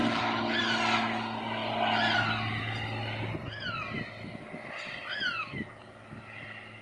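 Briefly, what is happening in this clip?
High-wing, single-engine propeller floatplane flying past and away, its engine drone steady in pitch and fading steadily as it goes.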